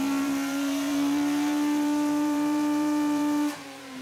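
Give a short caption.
Toyota 1NZ 1.5-litre four-cylinder from a Prius, breathing through four individual throttle bodies, pulling at full throttle on a rolling-road dyno.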